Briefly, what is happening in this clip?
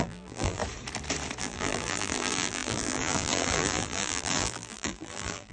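White tissue and plastic packing wrap crinkling and rustling as it is pulled and crumpled by hand out of a handbag and its box. The handling is continuous.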